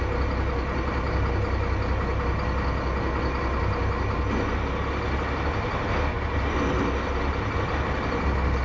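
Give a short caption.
Crab boat's engine running steadily, an even drone with no changes in speed.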